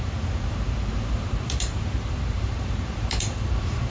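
Two clicks of a computer mouse button, each a quick double tick of press and release, about a second and a half apart, over a faint low hum.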